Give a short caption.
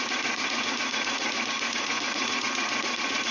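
Metal lathe running, turning a metal bar between the chuck and tailstock centre with the cutting tool on the work: a steady mechanical running sound with a few faint steady tones.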